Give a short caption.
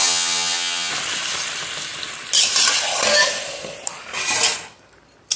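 Cut ripe mangoes dropped into hot ghee and fried spices in a kadai.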